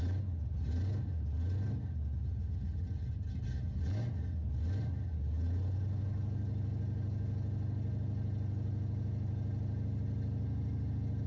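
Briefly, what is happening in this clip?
Cold start of a mild-cammed, Vortec-headed 383 stroker small-block V8.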